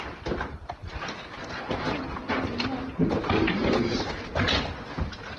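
Footsteps on rock and loose stones, irregular knocks and scuffs of people walking over a rocky path, with rustle from the handheld camera.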